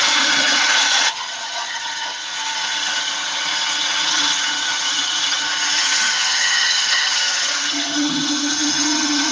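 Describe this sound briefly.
Electric coffee grinder grinding beans for filter coffee.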